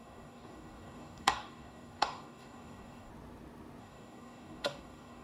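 Three short, sharp taps: one just before one and a half seconds in, another about half a second later, and a third about four and a half seconds in. They come from a small plastic cup knocking against a canvas as it is worked through wet poured acrylic paint, over a faint steady hum.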